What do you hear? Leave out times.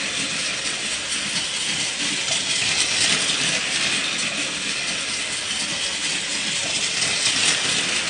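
Battery-powered Plarail 100 Series Shinkansen toy train running on plastic track.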